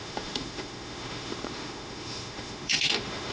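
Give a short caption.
Metal clicks and clinks of a ratcheting combination wrench working a steel hydraulic hose fitting on a tractor's top link.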